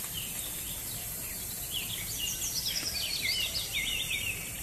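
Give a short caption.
Many small birds chirping and twittering over a steady high hiss.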